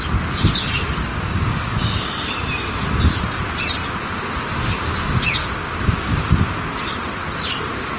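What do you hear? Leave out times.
Small birds chirping and calling, short calls scattered all through, over a low, uneven rumble and a steady outdoor hiss.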